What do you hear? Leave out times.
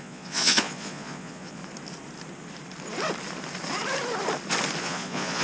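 Zipper on a nylon sleeping-bag cover being pulled in short runs, with the fabric rustling as it is handled.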